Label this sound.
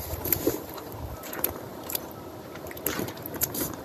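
fishing reel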